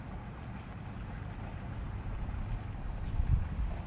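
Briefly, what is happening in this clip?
Outdoor ambience.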